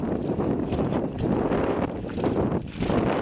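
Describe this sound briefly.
A mountain bike riding fast over sandstone slickrock: wind gusting on the microphone and tyres rolling and rattling over the rock, in surges.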